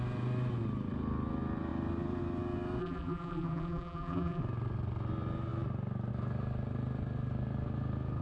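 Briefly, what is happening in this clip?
Dirt bike engine running as it is ridden, its pitch rising and falling as the throttle opens and closes.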